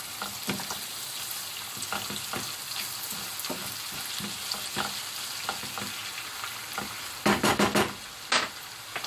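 Diced lamb liver and almonds sizzling in butter in a frying pan, with a spoon stirring through them and clicking against the pan. Near the end comes a quick run of about five loud knocks, then one more.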